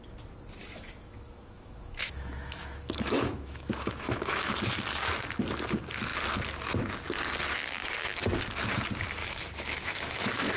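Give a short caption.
White plastic packing wrap being crinkled and torn open by hand to unwrap 3D-printed metal parts, with a few sharp knocks of parts and box on the table.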